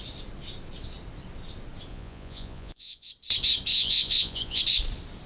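Barn swallow chicks in the nest calling: soft chirps about two or three a second, then a brief break in the sound, then a louder, rapid burst of twittering chirps lasting about a second and a half.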